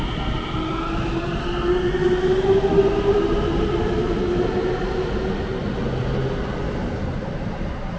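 Tsukuba Express electric train pulling out of the station, its traction motors whining in several tones that rise in pitch as it gathers speed, over wheel and rail rumble. The sound is loudest about two and a half seconds in and fades as the train draws away.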